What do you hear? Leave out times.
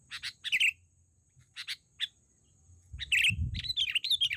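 Sooty-headed bulbul calling.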